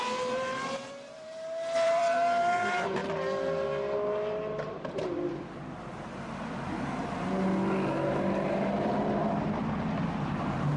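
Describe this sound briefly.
Several supercar engines accelerating one after another out of a pit lane, each note climbing in pitch through the gears, with brief drops between shifts. Among them are a Ford GT and a Porsche Boxster pulling away.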